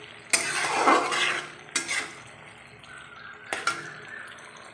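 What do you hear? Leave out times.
Spatula stirring lumps of milk cream (malai) as they sizzle in a kadhai, with the cream being rendered down into ghee.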